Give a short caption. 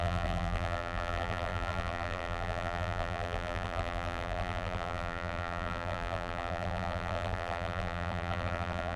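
Ford 6610 tractor's four-cylinder diesel engine running steadily under load as it pulls a disc harrow through dry soil.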